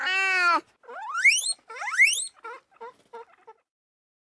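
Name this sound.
cat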